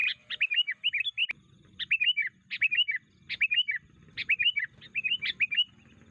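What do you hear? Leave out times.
Sooty-headed bulbul (kutilang) calling noisily.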